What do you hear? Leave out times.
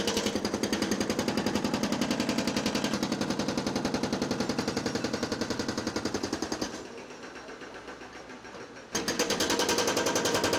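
Hydraulic breaker hammering in long runs of rapid blows.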